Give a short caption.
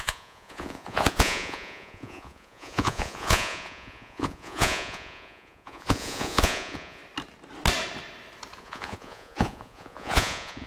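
Hand staple gun (Arrow EasyFire) firing staples through metal hardware cloth into a wooden frame.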